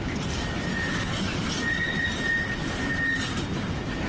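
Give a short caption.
Long intermodal container freight train rolling past, its wagons' wheels rumbling and clacking over the rail joints.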